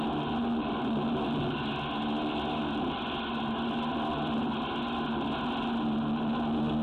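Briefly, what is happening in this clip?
High-pressure drain jetter running at full pressure, driving a water-powered hydraulic root cutter through the sewer pipe to cut out tree roots.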